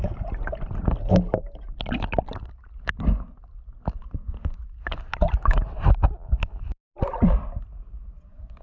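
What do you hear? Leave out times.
Water sloshing and gurgling around a spearfisher's camera, with irregular knocks and clicks from handling the spear, stringer and a speared fish.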